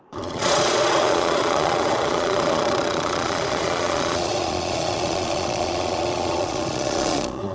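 Benchtop drill press running with an adjustable circle cutter, cutting a hole through the workpiece. The motor starts under half a second in, the cutting noise thins about halfway, and the cutting stops near the end while the press keeps running.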